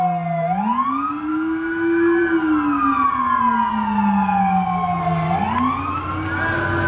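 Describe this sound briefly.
Several emergency-vehicle sirens sounding together.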